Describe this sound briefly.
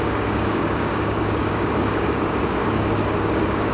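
Heavy machinery engine running steadily at one even pitch, a constant low drone.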